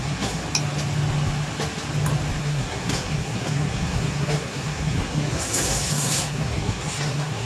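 A metal fork clicking and scraping lightly against a ceramic plate of noodles while eating, over a steady low hum. A brief hiss comes about five and a half seconds in.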